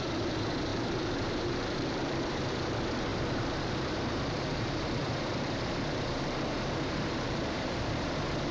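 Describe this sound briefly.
MD 530F helicopter's Rolls-Royce 250-C30 turboshaft engine spooling up during start.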